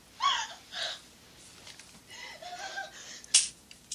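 A young girl sobbing in short, high-pitched cries, with a single sharp click near the end.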